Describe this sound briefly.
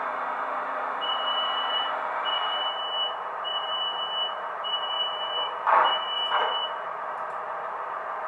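The sound decoder of a Roco H0 BR 628.4 diesel railcar model is playing a steady engine idle through the model's small speaker while the train stands still.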